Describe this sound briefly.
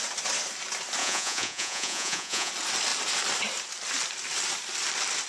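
Brown packing paper crackling and crumpling without a break as a pig noses into it and drags it about.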